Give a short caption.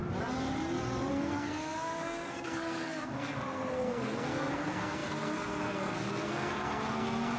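Drift cars' engines revving hard as they slide through a corner, several engine notes rising and falling in pitch at once, over tyres screeching in smoke.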